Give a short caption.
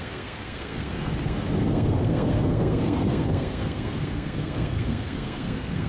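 Heavy rain falling steadily.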